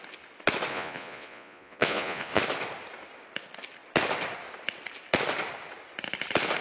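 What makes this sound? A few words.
fireworks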